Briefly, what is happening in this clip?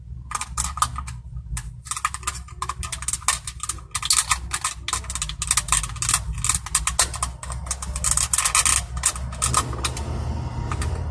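Irregular small plastic clicks, taps and scrapes as a flat screwdriver pries open the plastic housing of a 2012 Honda CR-V passenger-side power window switch, releasing its side latches.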